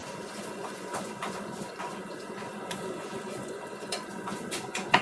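Turon frying in hot oil in a pan: a faint, steady sizzle with scattered crackles. A few light clinks of a utensil on dishes come near the end.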